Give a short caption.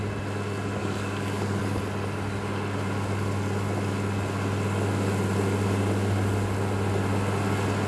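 Komatsu GD505A motor grader's diesel engine running steadily under load while its blade pushes soil and gravel, growing gradually louder as the grader comes closer.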